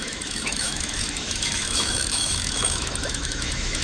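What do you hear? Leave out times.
Steady low wind rumble on the camera microphone, with the soft whir of a spinning reel being cranked to retrieve a lure.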